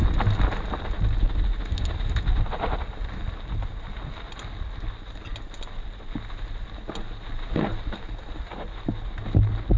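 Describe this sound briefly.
Wind buffeting the microphone in a low rumble, with scattered sharp knocks and rattles.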